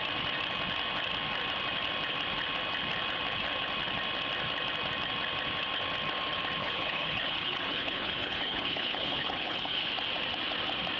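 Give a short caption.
Paper napkin converting machine and its BPA vacuum pump running steadily: a constant loud mechanical drone with a steady whine over it.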